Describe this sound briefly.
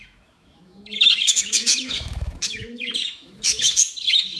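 A flock of budgerigars chirping and warbling in bursts of busy high chatter.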